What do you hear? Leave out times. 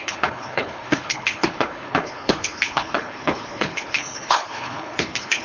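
Body percussion.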